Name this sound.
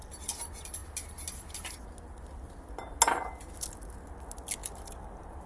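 egg cracking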